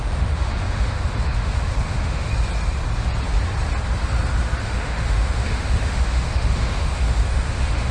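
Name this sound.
train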